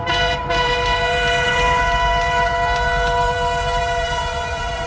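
Train horn sounding one long, steady chord over a low rumble, starting to fade near the end.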